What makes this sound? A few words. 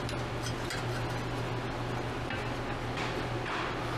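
hand tools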